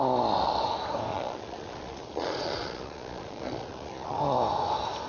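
A man's low, drawn-out groans while swimming in cold water, two of them falling in pitch about four seconds apart, with a short breathy blast between them.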